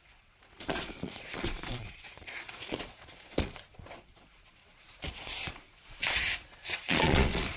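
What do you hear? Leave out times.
Footsteps and the handling of a large cardboard box: scattered scrapes, rubbing and knocks.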